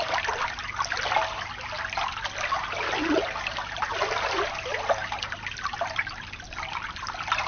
São Miguel-Azores-Portugal, 7 Cidades lake, water on metal gate